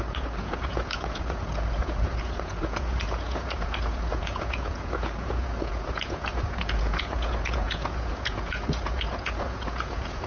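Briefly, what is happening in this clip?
Wet chewing and lip smacks of a mouthful of mutton curry and rice, with the squish of fingers mixing rice and gravy on a steel plate.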